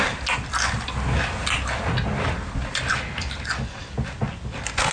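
A person chewing crunchy potato chips close to the microphone: irregular crisp crunches, with a louder burst of crackling near the end.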